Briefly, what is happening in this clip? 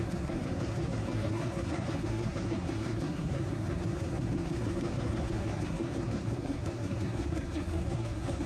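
Kahlenberg 90 hp three-cylinder two-stroke semi-diesel marine engine running steadily, with a fast, even exhaust beat.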